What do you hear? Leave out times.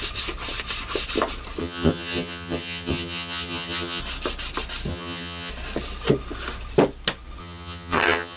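Cardstock rubbing and rustling as hands press and smooth glued patterned paper panels onto a paper gift box, with many small scrapes and clicks.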